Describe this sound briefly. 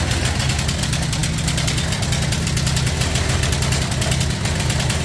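Small 212cc single-cylinder petrol engine of a walk-behind tiller-cultivator starting.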